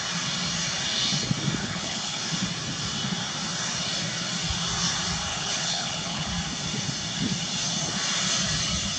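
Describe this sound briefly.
Airbus A321 airliner's twin jet engines running as it moves along the runway: a steady jet whine that grows gradually louder.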